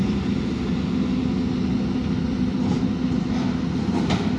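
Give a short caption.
Diesel engines of demolition excavators running steadily, with a few scattered clanks of metal and debris.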